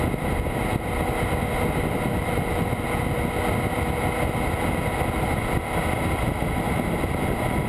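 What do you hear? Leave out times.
Motorcycle cruising at steady road speed: constant wind and road rush over the bike-mounted camera's microphone, with the engine running evenly underneath.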